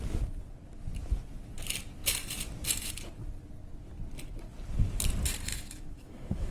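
Hands rustling and sliding sheer fabric pieces across a cutting mat, with a few light metallic clinks from the metal washers used as pattern weights. The sounds come as several short, separate bursts.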